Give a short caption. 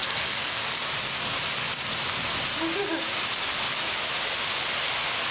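Hailstorm: hail and heavy rain falling in a steady, dense hiss.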